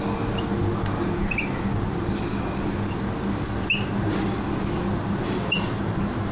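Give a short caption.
Marker pen writing on a whiteboard: a few short squeaks.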